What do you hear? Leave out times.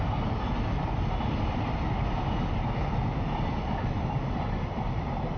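Long container freight train running past.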